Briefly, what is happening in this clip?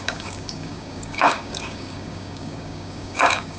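Chef's knife cutting lightly salted herring on a wooden cutting board.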